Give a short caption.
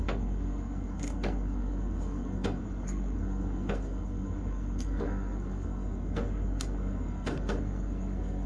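Steady low hum with a faint high whine, and scattered light clicks at irregular intervals.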